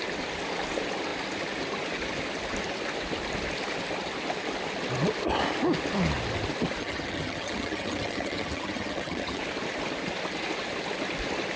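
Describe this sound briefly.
Steady rush of flowing water from a stream.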